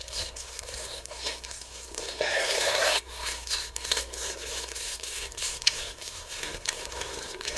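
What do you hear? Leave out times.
A knife sawing through a large roast joint with a crisp, crackling crust, in repeated scraping strokes.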